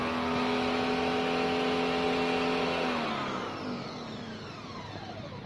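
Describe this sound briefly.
Electric pressure washer's motor running with the hiss of the spray.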